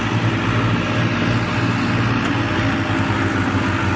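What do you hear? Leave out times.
Diesel engines of New Holland tractors running steadily while the tractors, hitched in a chain, pull a trailer stuck in mud.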